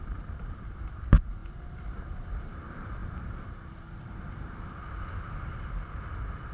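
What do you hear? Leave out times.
Steady wind rushing over the microphone of a camera riding under a parasail in flight.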